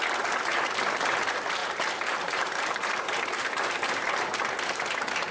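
An audience applauding steadily in a room, many hands clapping at once.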